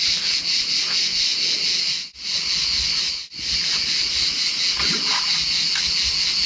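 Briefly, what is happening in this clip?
Crickets chirping in a steady, high, fast-pulsing trill.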